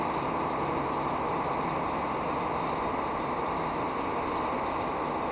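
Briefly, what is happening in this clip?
Semi-truck tractor's diesel engine running steadily while driving slowly, heard from inside the cab with road and cab noise.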